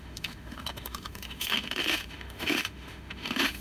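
Cracklin, crisp fried pork fat and rind, being bitten and chewed: a few sharp crunches, starting about one and a half seconds in and coming roughly one or two a second.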